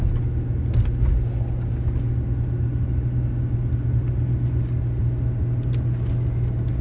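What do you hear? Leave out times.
Car engine and road noise heard from inside the cabin: a steady low drone as the car climbs a steep, winding road under load, with the engine labouring.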